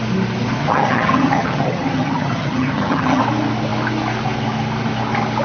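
Water pouring and gurgling into the chamber of a model lift lock, with a splashier surge about half a second in, over a steady hum from the pump that drives the flow.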